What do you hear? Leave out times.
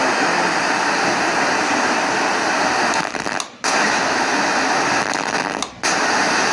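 FM radio static: a steady loud hiss from a small Kinter MA-120 amplifier's speaker as the tuner sits between stations.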